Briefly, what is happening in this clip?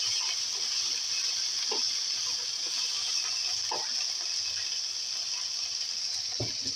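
Tomato pieces with onion and fenugreek leaves sizzling in oil in a frying pan while a spatula stirs them, with a few sharp spatula knocks and scrapes against the pan.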